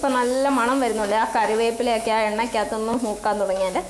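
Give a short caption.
Dried fish, shallots and curry leaves sizzling in oil in a black pan while a wooden spatula stirs and scrapes them round.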